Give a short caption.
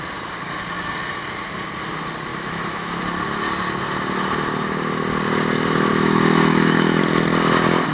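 Motorbike engine running on the move.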